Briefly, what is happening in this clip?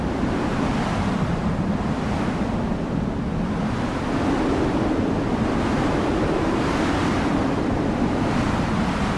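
Strong rushing wind starting abruptly, swelling and easing in slow gusts.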